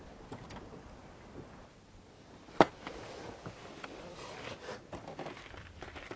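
A single sharp click about two and a half seconds in, then soft scuffing and crunching on gravel as bare feet slide into rubber flip-flops and shift about on the ground.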